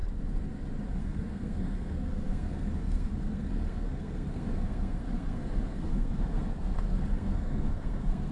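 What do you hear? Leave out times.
Cabin noise inside a Boeing 787-8 taxiing after landing: a steady low rumble from the engines at idle and the aircraft rolling along the taxiway.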